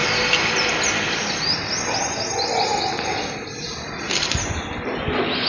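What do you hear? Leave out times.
Songbirds chirping faintly over quiet outdoor background noise.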